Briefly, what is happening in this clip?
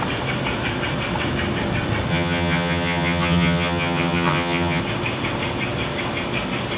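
Piko 0-6-0 Dockside model steam locomotive's Mylocosound onboard sound unit chuffing at a rapid, even beat as the train runs.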